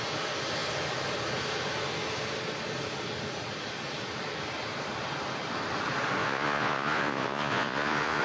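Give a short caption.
Passenger jet engine noise: a steady rushing sound that slowly swells and eases.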